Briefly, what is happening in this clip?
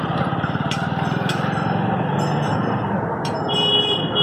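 Steady street traffic noise.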